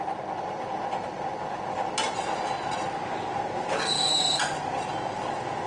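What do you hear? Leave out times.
Bench drill press running steadily while its bit is fed down through a thin metal plate to drill holes.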